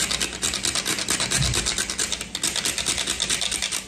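Cinnamon stick grated on a fine handheld rasp grater in rapid, even scraping strokes, which stop near the end.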